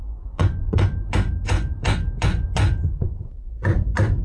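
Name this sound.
mallet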